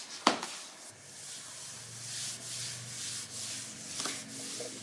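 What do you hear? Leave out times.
Objects being handled.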